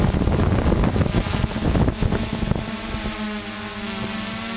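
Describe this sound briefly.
Multirotor drone's electric motors and propellers whirring steadily as it hovers and turns, the pitch wavering slightly with motor speed.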